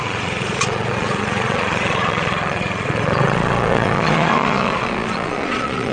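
A motor vehicle's engine passing on the road: a steady hum that swells to its loudest a little after the middle and then fades. A single sharp click comes just before the first second.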